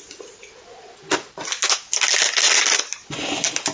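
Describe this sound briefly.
Foil trading-card booster-pack wrappers crinkling in short, irregular bouts as they are handled, with light clicks among them.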